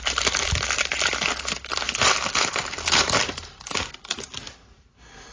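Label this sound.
card pack wrapper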